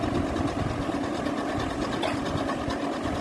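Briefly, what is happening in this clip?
Coloured pencil scribbling on drawing paper in rapid back-and-forth strokes, a steady dry scratching.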